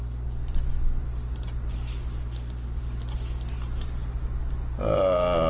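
Scattered single clicks of a computer mouse and keyboard as a list is selected, copied and pasted, over a steady low hum. Near the end a short wavering pitched sound lasts about a second.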